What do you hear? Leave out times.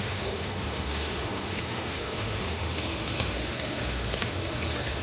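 Sesame-crusted bonita slab searing in oil in a hot nonstick skillet: a steady sizzle with scattered small pops and crackles.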